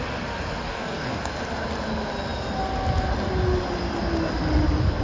Soundscapes > Urban
A tram passing the recorder in a roundabout. The sound of the tram breaking can be heard. Recorded on a Samsung Galaxy A54 5G. The recording was made during a windy and rainy afternoon in Tampere.